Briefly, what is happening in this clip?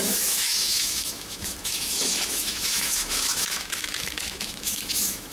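A sheet of paper being folded by hand into a paper airplane: irregular rustles and scrapes as fingers slide along the sheet and press down the creases.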